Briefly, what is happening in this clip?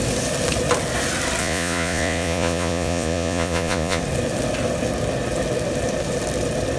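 Chicken and chopped onion stir-frying in a nonstick frying pan, with a spatula scraping and clicking against the pan.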